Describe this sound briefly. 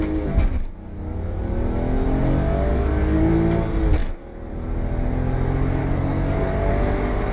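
BMW E46 M3's S54 straight-six, heard from inside the cabin, accelerating through the gears. The revs climb.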